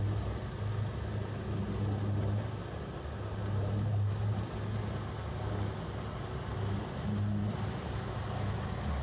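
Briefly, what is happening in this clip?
Sherp amphibious off-road vehicles' diesel engines running under load and revving up and down.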